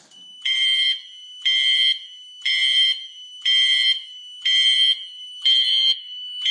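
A sharp clack as a fire alarm pull station is pulled. Then a Siemens CU-MMT fire alarm horn sounds, loud, set to single-stroke tone in march code: one pulse about half a second long each second, seven pulses in all.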